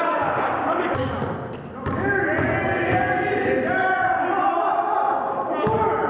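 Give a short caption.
Live sound from an indoor basketball game: a basketball bouncing on a hardwood court and players' voices calling out, echoing in the gym. The sound cuts off abruptly several times where the clips change.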